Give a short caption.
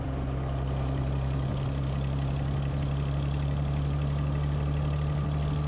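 Diesel engine of a 260 Brockway truck running on the road, heard through its twin vertical exhaust stacks.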